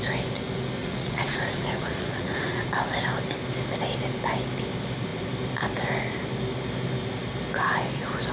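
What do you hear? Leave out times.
A woman whispering close to the microphone, breathy syllables with sharp hissing consonants, over a steady low hum.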